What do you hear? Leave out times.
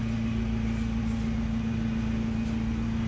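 Honda B20 four-cylinder engine idling steadily through an aftermarket muffler that is held by hand against the tailpipe for a rough sound test, not bolted on.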